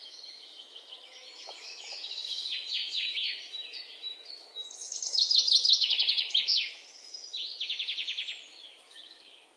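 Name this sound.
pencil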